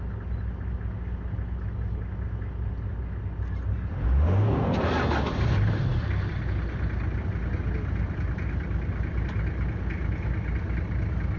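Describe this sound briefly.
Safari vehicle's engine running at idle.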